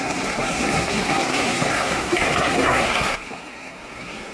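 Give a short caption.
Seawater streaming and gurgling over a rock shelf into shallow rock pools as the high tide floods them.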